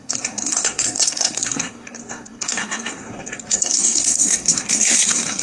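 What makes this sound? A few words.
candy wrapper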